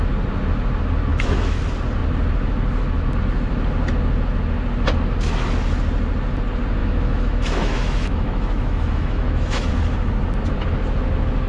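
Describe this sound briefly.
A boat's motor running with a steady low rumble and a faint steady hum, broken by several brief rushes of noise.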